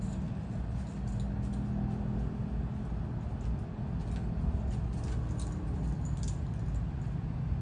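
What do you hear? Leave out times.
Puppies at rough play, with scattered light clicks and scuffs, over a steady low background rumble.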